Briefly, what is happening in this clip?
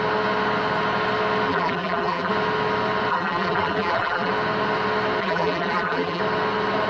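Metal lathe running while a cobalt drill bit, fed from the tailstock, drills through a steel workpiece.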